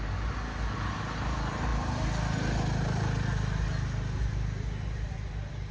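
A motor vehicle passing by: its engine grows louder to a peak about halfway through, then fades away.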